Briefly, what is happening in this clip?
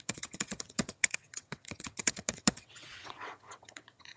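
Rapid typing on a computer keyboard.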